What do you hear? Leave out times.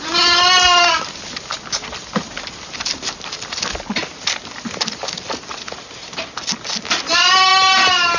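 Zwartbles lambs bleating.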